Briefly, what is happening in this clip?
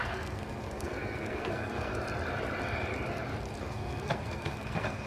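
Southern Railway Schools Class three-cylinder 4-4-0 steam locomotive drifting slowly forward with its train, under a steady hum and background noise.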